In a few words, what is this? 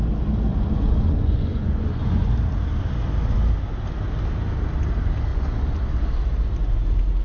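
van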